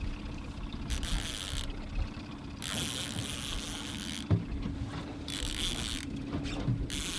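A boat motor runs steadily underneath while a fishing reel buzzes in four short bursts of about a second each, as line is cranked in on a hooked king salmon.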